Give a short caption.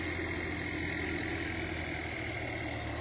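Turbocharged diesel tractor engine running steadily.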